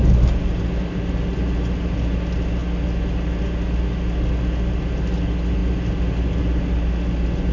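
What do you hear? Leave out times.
Car cabin noise while driving on a snow-covered road: a steady low rumble of engine and tyres.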